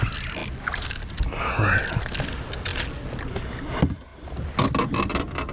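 A small fishing boat on open water: steady rushing noise with scattered knocks and rattles against the hull and gear, and one sharp knock about three and a half seconds in.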